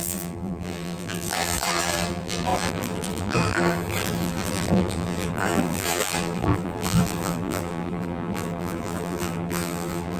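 Dishes and kitchen utensils clattering and knocking while breakfast is prepared: a string of clinks and knocks over about seven seconds, the loudest about one and a half seconds in.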